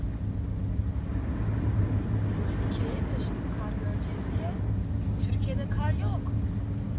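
Car cabin noise while driving on a snow-covered motorway: a steady low rumble of engine and tyres on the snowy road.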